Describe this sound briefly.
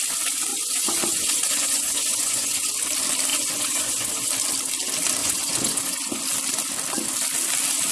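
Steady sizzle of food frying in hot mustard oil in a pressure cooker.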